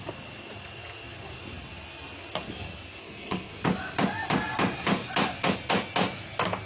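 A small hammer tapping on a small wooden part. There is one tap, then a quick run of about a dozen sharp taps, roughly three a second, that stops shortly before the end.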